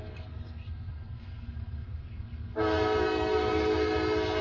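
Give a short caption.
Diesel freight locomotive's air horn: a short blast.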